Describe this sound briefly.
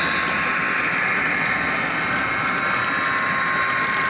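HO-scale model train running past on layout track.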